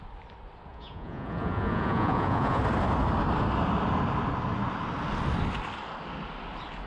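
A car driving past on the road, its tyre and engine noise swelling up over a couple of seconds and fading away again.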